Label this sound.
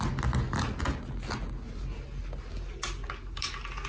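kitten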